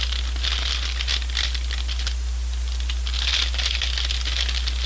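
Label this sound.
paper bag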